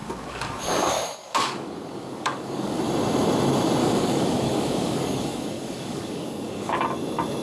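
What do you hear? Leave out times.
A knife slices strawberries on a wooden cutting board in a few short strokes.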